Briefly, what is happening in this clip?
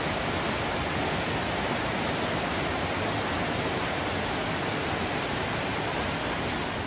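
Steady rushing of the Shasui waterfall.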